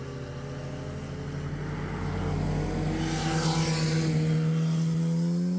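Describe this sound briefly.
Sport motorcycle engines as several bikes ride through a hairpin and accelerate away. The engine pitch climbs and falls and drops abruptly a few times.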